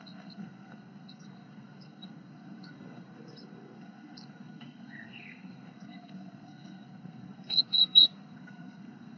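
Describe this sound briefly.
Great tit nest box with a steady low hum throughout.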